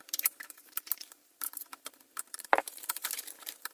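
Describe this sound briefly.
Close handling noise of hands working on a motorcycle's wiring and plastic parts: rapid small clicks, scratches and rustling as the exhaust-valve servo motor and its cables are pulled free. It comes in three busy spells with short pauses between.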